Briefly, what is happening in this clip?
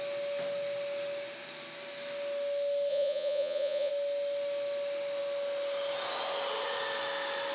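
Wet/dry shop vacuum extracting dust through a hose from an electric orbital wall sander, running steadily with a constant motor whine over a wide hiss.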